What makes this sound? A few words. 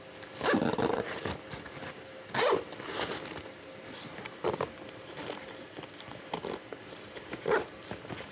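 zipper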